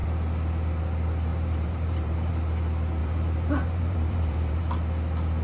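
A steady low hum throughout, with two brief, high squeaky cries from a household pet, about three and a half and five seconds in.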